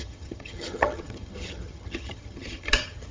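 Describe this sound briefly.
Scattered, irregular metallic clicks and taps of a red-handled hand tool working the seat-post clamp bolt on a bicycle's seat tube, about a dozen of them.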